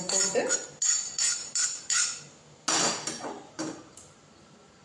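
A metal spoon clinking and scraping against a metal pan as crumbly Oreo biscuit and butter mix is knocked out of it: a quick run of clinks, then a single louder clank about three seconds in and a lighter one just after.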